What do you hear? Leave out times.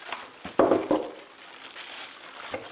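Clear plastic packing bag crinkling and rustling as it is handled, with a few short clicks and knocks from the packaging.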